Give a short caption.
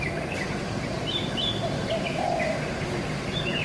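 Small birds chirping in short calls over a quiet background.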